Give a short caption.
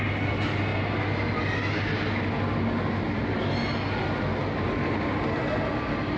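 Steady background din of a busy supermarket: a constant low hum under indistinct chatter from shoppers.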